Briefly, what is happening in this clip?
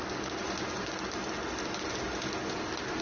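Hot grilled salmon fillet sizzling on aluminium foil, a steady hiss with many small irregular crackles of spitting fat, over a steady low hum.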